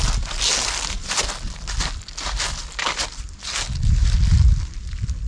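Footsteps crunching through dry leaves and grass, an irregular run of crackling steps, with a loud low rumble on the microphone about four seconds in.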